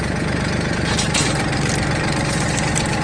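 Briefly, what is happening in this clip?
Tractor engine idling steadily while a steel log chain clinks now and then as it is wrapped around a log and hooked to the hitch.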